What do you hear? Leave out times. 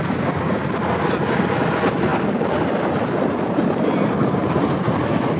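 Steady rush of wind and water at the bow of a river water taxi under way, with a low engine hum underneath.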